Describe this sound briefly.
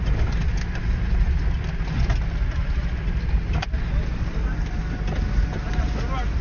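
Steady low rumble of a vehicle's engine and tyres moving slowly over a rough, rocky dirt track, heard from inside the cabin.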